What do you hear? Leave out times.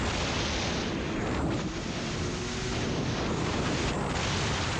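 Snowmobile running at speed, its engine note rising and falling faintly beneath loud, steady wind rush on the microphone.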